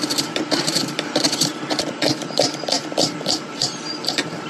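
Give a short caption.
Kitchen knife dicing an onion on a wooden cutting board: a run of quick, uneven taps of the blade on the board.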